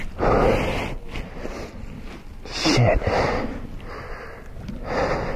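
A rider's heavy breathing: three hard, noisy breaths about two seconds apart, the middle one with a low grunt. It is the sound of exertion while fighting an electric dirt bike up a slippery, muddy slope with no traction.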